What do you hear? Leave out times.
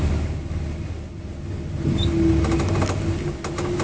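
Elevator car travelling between floors: a low, steady hum with a faint tone that comes and goes and a few small ticks.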